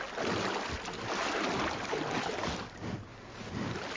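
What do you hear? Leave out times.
Water splashing and sloshing unevenly as a large brown bear wades through the shallows at the lake's edge.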